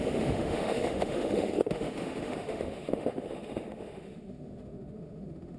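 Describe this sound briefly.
A towed sled sliding fast over packed snow and ice: a loud, steady, low rushing scrape from the sled's bottom on the snow.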